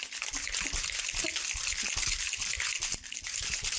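Metal cocktail shaker shaken hard and fast: a rapid, even rhythm of the Ramos Gin Fizz mix sloshing and slapping inside the tin. The hard shake whips the egg white and cream into the drink's foam.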